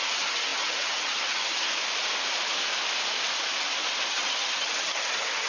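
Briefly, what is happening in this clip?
Waterfall pouring steadily over rocks into a pool: an even, unbroken rush of water.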